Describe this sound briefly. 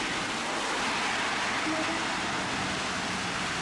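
Steady hiss of heavy rain heard aboard a Tosaden streetcar, with the tram's low running noise underneath.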